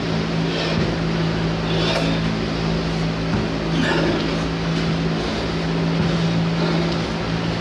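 Steady low hum of room ventilation, with a few soft thuds of feet landing during dumbbell lunges and two short breaths out about two and four seconds in.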